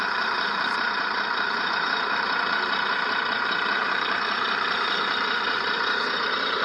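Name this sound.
RC truck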